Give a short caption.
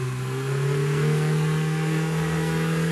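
Toyota 1ZR 1.6-litre inline-four engine heard at the tailpipe: it idles steadily.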